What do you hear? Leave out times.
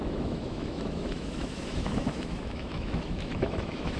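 Wind buffeting the microphone and tyre rumble while riding an e-bike along a rough track, with occasional short knocks from bumps and a faint steady whine.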